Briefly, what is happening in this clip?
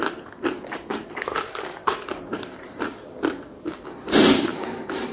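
Plastic instant-noodle packet crinkling while dry, uncooked instant noodles are bitten and crunched straight from the packet, with close-up chewing.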